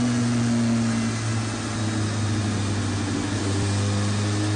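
Honda CBR400RR NC29's inline-four running steadily in gear on a rolling-road dyno, exhausting through an aftermarket end can, its pitch beginning to climb slowly near the end as the power run starts.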